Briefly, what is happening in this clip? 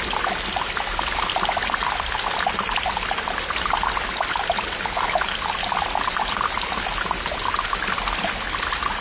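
Small waterfall splashing down a rock face: a steady, even splashing and spattering of falling water.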